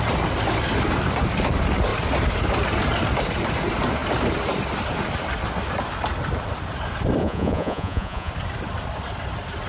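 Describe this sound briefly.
Passenger train carriages rolling past, their wheels rumbling on the rails.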